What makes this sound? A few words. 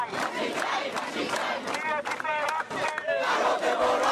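crowd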